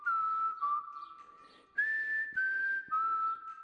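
Someone whistling a slow tune: clear held notes stepping from one pitch to the next. One phrase fades out about one and a half seconds in, and a new one starts on a higher note about two seconds in and steps down.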